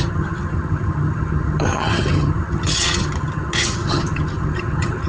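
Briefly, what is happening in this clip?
Nylon cable tie being pulled through its ratchet around the switch's plastic tubes.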